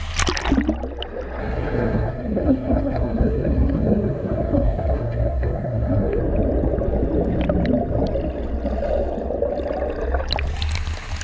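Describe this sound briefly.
Water spraying and splashing in a car-body paint-shop pretreatment line over a steady low hum.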